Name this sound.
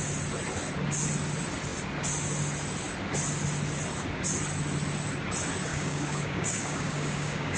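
spray gun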